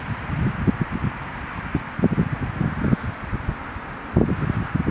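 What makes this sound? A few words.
wind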